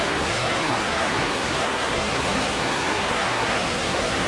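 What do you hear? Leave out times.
Steady rush of airflow over an externally mounted GoPro on a Diamond DA20 light aircraft in cruise flight, at an even level, with a faint low drone underneath.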